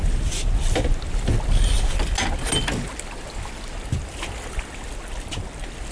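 Wind rumbling on the microphone and choppy sea water lapping around a small boat, with several sharp knocks in the first three seconds.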